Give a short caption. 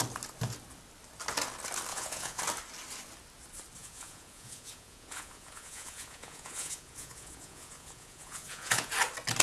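A deck of Friends Tarot cards being shuffled by hand: soft, irregular flicks and slaps of card stock.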